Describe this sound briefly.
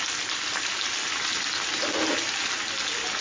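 Onions frying in hot vegetable oil in a wok: a steady crackling sizzle.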